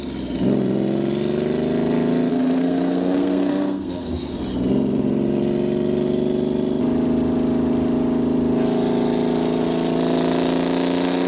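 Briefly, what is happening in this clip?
Turbocharged Subaru EG33 flat-six in a WRX STI, heard from inside the cabin, pulling up through the gears.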